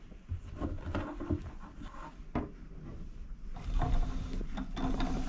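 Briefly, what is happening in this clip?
Bedding and clothing rustling with scattered knocks as someone climbs off a bed.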